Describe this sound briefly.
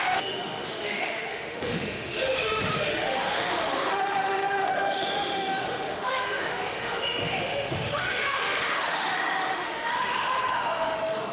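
Volleyball rallies in a gymnasium: the ball struck again and again and hitting the court in sharp, echoing smacks, over the shouts and talk of players and spectators.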